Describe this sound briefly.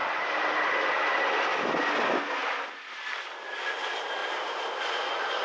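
Jet airliner engines passing low overhead on landing approach.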